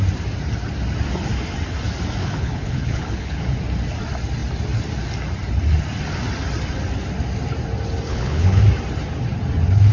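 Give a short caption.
Steady low rumble of idling engines with water lapping, and wind buffeting the microphone in a few short gusts.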